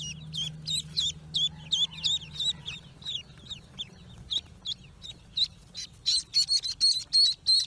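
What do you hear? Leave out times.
Ducklings peeping.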